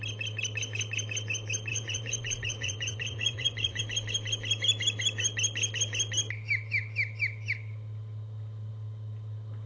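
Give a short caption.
Osprey calling.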